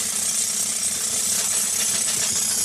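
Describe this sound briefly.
Diesel engine running steadily, with the fast hammering of a pneumatic rock drill working the quarry face.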